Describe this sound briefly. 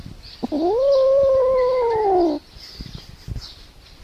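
Tabby kitten growling and yowling with a crucian carp held in its mouth.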